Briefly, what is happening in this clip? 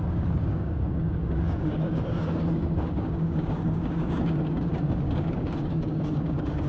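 Wiegand bobkart sled rolling fast down its stainless-steel trough: a loud, steady rolling rumble with a constant low hum.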